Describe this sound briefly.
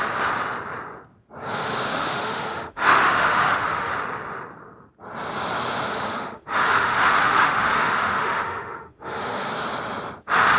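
Slow, deep human breathing close to the microphone: five in-and-out breaths, each breath out louder and sharper-edged than the breath in before it. The last breath out is cut off suddenly.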